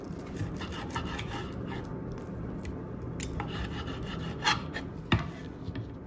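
Knife slicing through a cooked steak on a wooden cutting board, the blade scraping and tapping faintly against the board, with two sharper clicks a little before the end.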